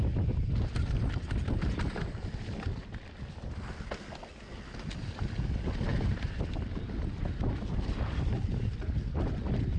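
Wind buffeting the microphone on a fast ride down a wet, muddy trail, with the bike's tyres and frame rattling and knocking over rough ground. The noise eases briefly about three and a half seconds in.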